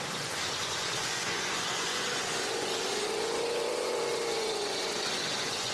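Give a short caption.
Demolition derby cars' engines running hard together in a steady din.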